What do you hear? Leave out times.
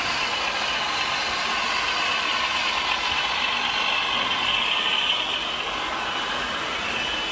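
Radio-controlled model construction machines working.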